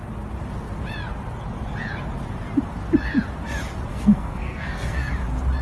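Crows calling: a series of short arched caws, about one every second, over a steady low background. A few short, low sounds between about 2.5 and 4.1 seconds in are the loudest moments.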